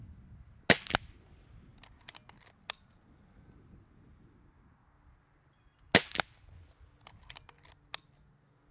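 Two shots from a Kral Puncher Breaker .22 PCP air rifle, about five seconds apart, each a sharp crack followed almost at once by a second, slightly quieter crack. After each shot come a few quick small clicks as the rifle's action is cycled for the next pellet.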